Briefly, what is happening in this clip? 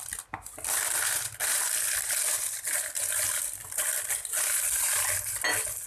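A clear plastic piping bag crinkling and rustling as it is handled and filled with cake batter, with a rubber spatula scraping and tapping against the bowl.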